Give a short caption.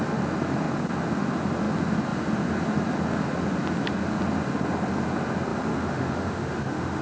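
SR.N4 hovercraft's gas turbines and four propellers running as the craft approaches over the water.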